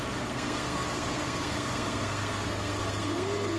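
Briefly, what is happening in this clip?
Steady low mechanical hum of a running motor, unchanging throughout.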